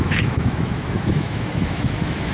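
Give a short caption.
Vehicles driving past on a wet cobblestone street, with wind rumbling on the microphone.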